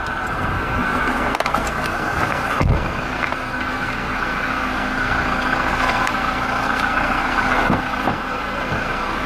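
Toyota Hilux Revo pickup's engine running steadily as it drives off-road, with a few short knocks, the strongest a low thump about two and a half seconds in and another about seven and a half seconds in.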